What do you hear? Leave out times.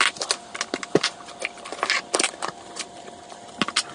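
Brittle, deteriorated sheathing and insulation of an old Mercedes M119 engine wiring harness being cut and stripped from the wires by hand: a scattered series of sharp snips, cracks and short crunches.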